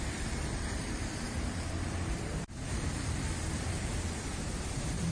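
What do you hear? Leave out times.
Steady city street noise.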